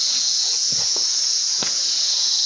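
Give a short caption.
Dense, steady high-pitched chorus of field insects.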